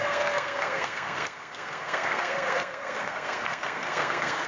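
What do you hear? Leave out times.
Audience applauding steadily and loudly, a long continuous round of clapping.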